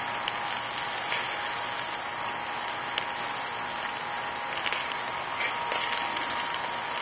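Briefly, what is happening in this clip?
Iguana meat sizzling over hot charcoal on a barbecue grill: a steady hiss with scattered crackles and pops from the juices and fat dripping onto the coals.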